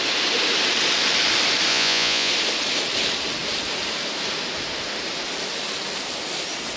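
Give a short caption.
Garden hose spraying a fine mist of water onto plants.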